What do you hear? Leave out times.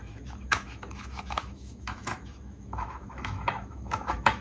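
Hard plastic of a toy RC car's steering-wheel remote control being handled: scattered sharp clicks and knocks with scraping as its battery compartment is opened and AA batteries are handled in it.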